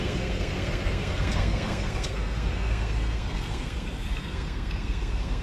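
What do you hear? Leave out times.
Heavy diesel trucks passing close on a road, their engines and tyres running together.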